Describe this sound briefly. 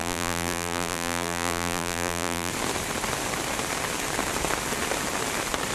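Steady rain falling on foliage and wet ground, a dense even hiss of drops.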